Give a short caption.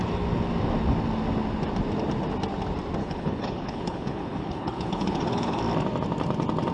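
Vintage Vespa scooter's two-stroke engine running under way.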